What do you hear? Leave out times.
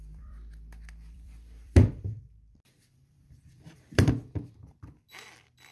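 Cordless DeWalt drill/driver backing screws out of an air-brake valve's cover, running in several short bursts with the motor pitch rising and falling.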